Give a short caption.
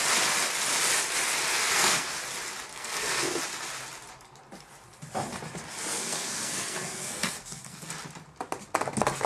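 Plastic air-cushion packing rustling and crinkling as it is pulled out of a cardboard shipping carton, with cardboard scraping and knocks as a boxed CD player is lifted out.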